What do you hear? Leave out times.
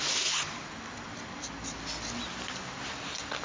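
Cat crunching dry kibble: faint, scattered small clicks.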